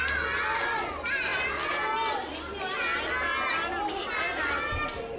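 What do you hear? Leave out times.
Many young children's voices chattering and calling out at once, a continuous din echoing in a large hall.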